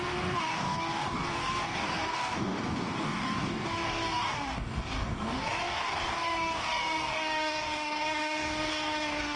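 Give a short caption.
Kawasaki ZX-10R's inline-four engine at high revs, heard from an onboard camera with wind rushing over the microphone.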